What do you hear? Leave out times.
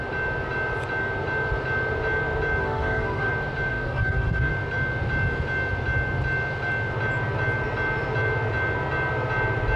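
Diesel freight locomotive's air horn sounding two long blasts as the train approaches.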